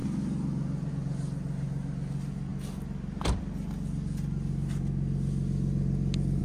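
Lexus GS300's 2JZ-GE inline-six idling steadily during a cold start, getting louder toward the end. A single thud about three and a half seconds in, a car door shutting.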